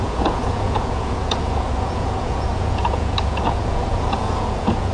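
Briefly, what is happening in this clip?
Light, irregular wooden clicks and taps as wooden hive parts are handled and set on a beehive box.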